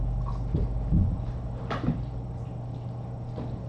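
A few soft thumps and a light knock from movement in the room, over a steady low electrical hum.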